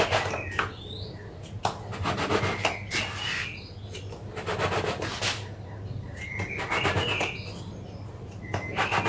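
Round plastic dough cutter pressed and turned into semolina-dusted dough on a worktop: gritty rubbing and scraping in about five short spells, roughly one every two seconds, with short high chirps mixed in.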